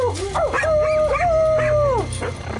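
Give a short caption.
Dog howling.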